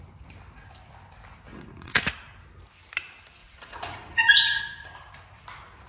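A sharp knock and a lighter click, then, about four seconds in, a short high-pitched squeal from a baby monkey.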